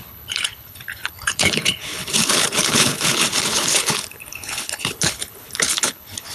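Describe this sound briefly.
Dry leaves and bark chips crackling and rustling as hands rummage through them and pick pieces out, in irregular spells with short pauses between.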